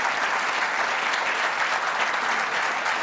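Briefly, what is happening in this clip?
Audience applauding.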